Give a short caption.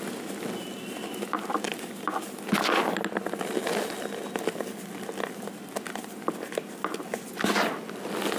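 Hands squeezing and crumbling crunchy reform pieces dusted with cornstarch: dry, powdery rustling dotted with sharp little crackles as bits break.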